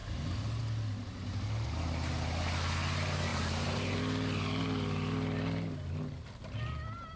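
Willys Jeep engine revving hard under load: it climbs, holds high revs for about four seconds, then drops back, with a short second burst of throttle near the end.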